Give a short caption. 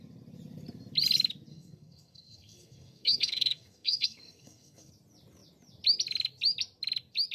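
Female ashy tailorbird calling.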